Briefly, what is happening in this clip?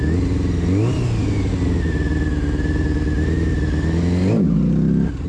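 Small stunt motorcycle engine revved up and down again and again as the throttle is opened and shut while the bike rolls slowly, the blips of throttle used in learning to lift the front wheel.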